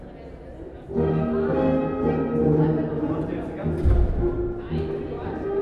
Schwäbisch Gmünd, Deutschland - Central Hall of Gmuend Tech University at noon
Central of Gmuend Tech University at noon, promotional event for first semester party
Schwäbisch Gmünd, Germany, 12 May 2014